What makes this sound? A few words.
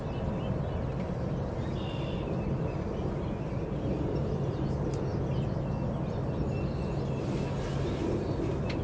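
songbird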